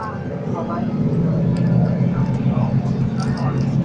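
City bus engine running steadily, heard from inside the passenger cabin, with people talking in the background.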